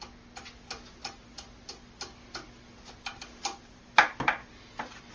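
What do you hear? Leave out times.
Small irregular metal clicks and ticks of a lock nut being spun by hand down the threaded shaft of a blow torch pump, over its washer and leather piston.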